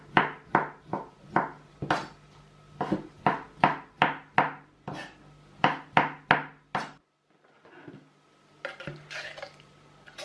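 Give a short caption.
Chef's knife chopping peach slices on a wooden cutting board.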